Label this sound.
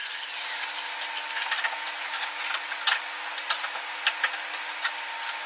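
angle grinder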